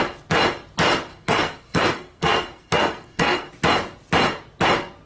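Metal meat mallet pounding a chicken breast wrapped in plastic on a cutting board: a steady run of sharp blows, about two a second, each with a brief ring.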